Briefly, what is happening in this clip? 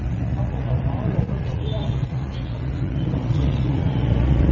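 Motor scooter engines in slow, congested street traffic.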